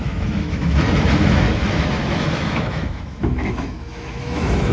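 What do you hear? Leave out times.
Telehandler working its bucket, the steel edge scraping soil across a concrete pad while its diesel engine runs.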